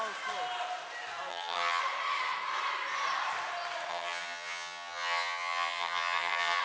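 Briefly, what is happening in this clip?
Basketball bouncing on a hardwood gym floor during play, with players' and spectators' voices calling out across the gym.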